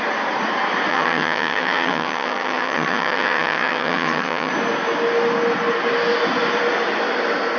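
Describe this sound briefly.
Embraer E190 jetliner's two turbofan engines running at taxi power as the plane rolls along the taxiway: a steady, even jet rush.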